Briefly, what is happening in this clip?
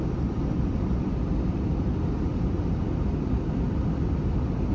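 Steady cabin noise inside an Airbus A321 airliner in flight: an even, deep rumble of engines and airflow with a faint low hum.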